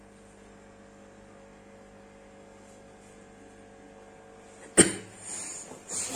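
Steady low electrical hum with a few faint steady tones. About four and a half seconds in comes a sharp knock, followed by two short bursts of rustling noise.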